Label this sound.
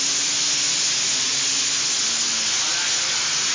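ATV engine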